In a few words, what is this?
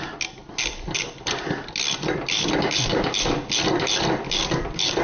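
ratchet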